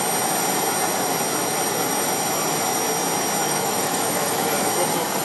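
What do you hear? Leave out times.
An Atlas Angel's Walter M601D turboprop engine and propeller run steadily while the aircraft taxies, heard from inside the cockpit. There is a constant drone with a thin high turbine whine over it.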